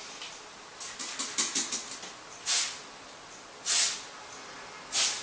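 Hand trigger spray bottle of water squirting in short hissing bursts onto Brusho pigment on paper: a quick run of several squirts between a half and one and a half seconds in, then single, slightly longer squirts about two and a half, three and a half and five seconds in.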